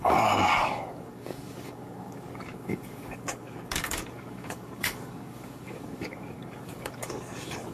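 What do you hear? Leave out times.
Close-up eating sounds: a person chewing fish cake in broth, with small wet mouth clicks scattered throughout.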